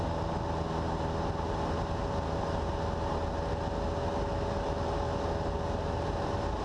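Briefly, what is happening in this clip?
Cessna light aircraft's piston engine and propeller droning steadily in cruise flight, heard inside the cabin.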